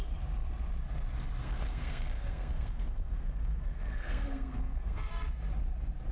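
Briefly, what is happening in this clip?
Steady low rumble of a car's engine and road noise heard inside the cabin while driving.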